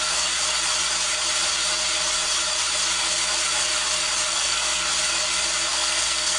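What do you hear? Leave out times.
Van Norman 777 boring bar running steadily, a whine with several held tones over a hiss. Its cutter is spinning inside an engine cylinder and taking metal off the wall, boring it 0.040 in oversize.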